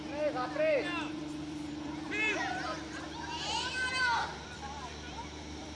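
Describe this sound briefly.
Voices calling out during a youth football match.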